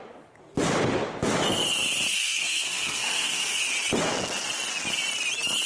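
Ground-fired mascletà firecrackers: a sharp bang about half a second in and another just after, then a continuous loud hiss with a high whistle over it, cut by another bang about three and a half seconds in.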